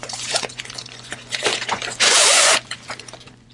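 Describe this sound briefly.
Scissors snipping through a padded poly mailer, with plastic crinkling and crackling.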